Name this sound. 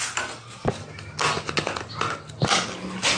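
metal parts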